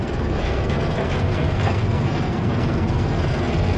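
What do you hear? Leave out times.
Engine roar of a rear-engined Alexander ALX400 double-decker bus, heard from the back seats of the lower deck while it drives along: a loud, steady low rumble.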